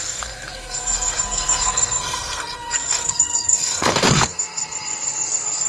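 Leaves and branches rustling loudly for about half a second, three and a half seconds in, as the brush is pushed through, over a steady high pulsing trill of night insects.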